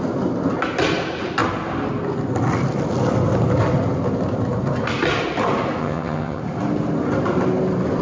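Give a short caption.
Skateboard wheels rolling over rough concrete, with about five sharp clacks and thuds of the board.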